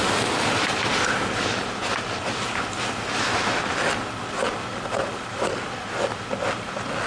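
Knife and gloved hands working at the ear of a skinned lynx head, cutting out the ear cartilage: faint scraping and rustling with scattered small clicks, a few sharper ticks about four and a half to five and a half seconds in.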